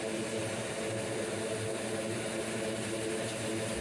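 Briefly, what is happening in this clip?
Steady mechanical whir of blowing air with a low hum of several steady tones.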